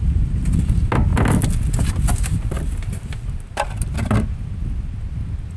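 Knocks and clatter of gear being handled in a wooden boat: a loud cluster of knocks about a second in and two more knocks past the middle, over a low steady rumble.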